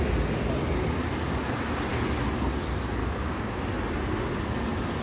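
City bus pulling away from the stop: a steady low engine rumble, its higher road and engine noise dying down after about two seconds as it moves off, with street traffic underneath.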